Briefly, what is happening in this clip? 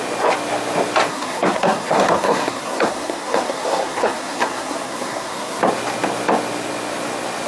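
Irregular small plastic clicks and taps as hands thread a CISS ink tube through its T-piece holder and press it into place inside an Epson printer.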